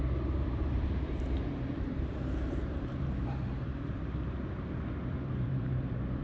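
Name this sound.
engine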